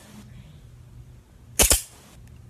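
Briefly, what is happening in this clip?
Handcuffs ratcheting, the cuff arm clicking through the locking teeth.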